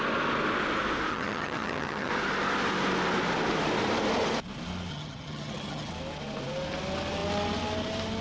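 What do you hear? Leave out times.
Car driving, first as a rushing noise that swells.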